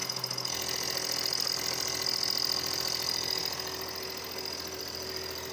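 Manual milling machine running steadily, a large end mill slotting out a block of aluminium; a constant hum with a high whine over it.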